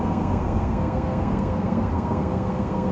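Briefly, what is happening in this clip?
Bus interior on the move: a steady engine and road rumble heard from inside the cabin, with a faint constant whine over it.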